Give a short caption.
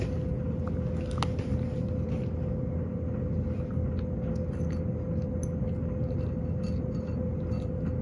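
Cat eating dry kibble: a steady run of small crunches and clicks, with a few sharper clicks now and then.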